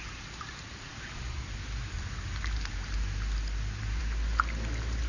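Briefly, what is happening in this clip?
Small scattered water clicks and drips as mute swans dabble with their bills at the pond surface.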